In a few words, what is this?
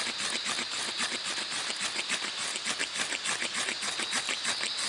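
ferro rod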